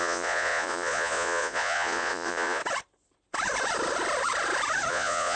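Small abrasive disc on a rotary power tool grinding rust off a steel wheel hub, a steady high scraping whirr. It cuts out for about half a second a little past the middle, then starts again.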